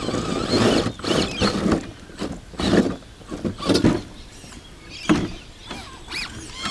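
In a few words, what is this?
RC car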